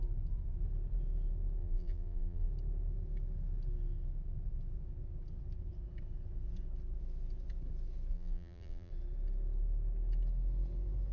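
Car cabin noise while driving slowly: a steady low engine and road rumble with a faint engine hum. The engine picks up a little near the end, and a few light ticks are scattered through it.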